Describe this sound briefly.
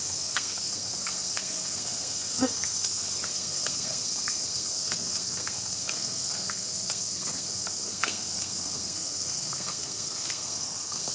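Steady, high-pitched insect chorus that never lets up, with scattered faint clicks and small rustles beneath it.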